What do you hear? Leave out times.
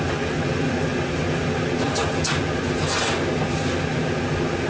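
A small pot of beans simmering on a gas stove over a steady mechanical hum.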